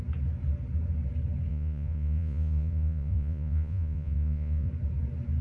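Steady low rumble with a faint hum, unchanging throughout, with no distinct events.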